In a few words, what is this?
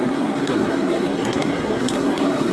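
car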